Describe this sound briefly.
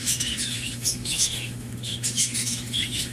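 A group of budgerigars chattering continuously in quick, high, irregular chirps and warbles, with flutters of wing flapping.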